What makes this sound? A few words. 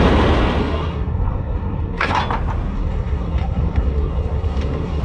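truck engine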